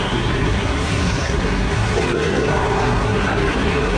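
Kawasaki Heavy Industries C151 MRT train at an underground station platform, giving a steady low rumble; a few steady humming tones come in about halfway through.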